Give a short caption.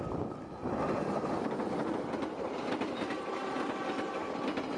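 A CC206 diesel-electric locomotive passes close by with a heavy low engine sound.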